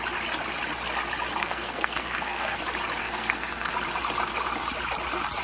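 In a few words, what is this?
sluice water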